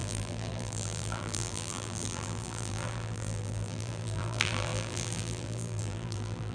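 Dogs' claws clicking and tapping on a hard floor, with one sharp click about one and a half seconds in and a short scuffing burst a little past the middle, over a steady low hum.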